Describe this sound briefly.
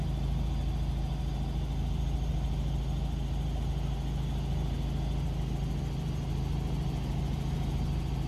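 Helicopter rotor and engine running steadily in flight, heard from on board as a loud, even low drone with a constant hum.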